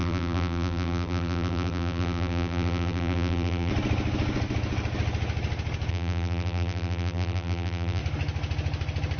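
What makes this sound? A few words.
engine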